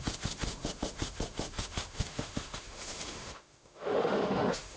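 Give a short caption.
Metal mesh sieve of flour tapped and shaken by hand over a glass dish.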